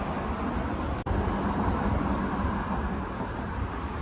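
Steady low rumble of outdoor background noise, cutting out for an instant about a second in.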